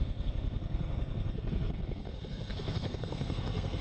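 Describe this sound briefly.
Military helicopters flying low.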